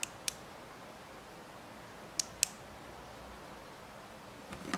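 A small switch on a hand-held circuit board clicking twice in quick pairs, on and off, then a short cluster of knocks as the board is handled and set down on a cutting mat. A steady faint hiss underneath.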